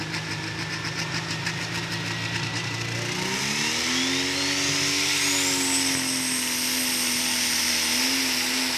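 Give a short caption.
Turbocharged diesel engine of a Pro Stock pulling tractor holding steady revs at the line, with a turbo whine slowly climbing.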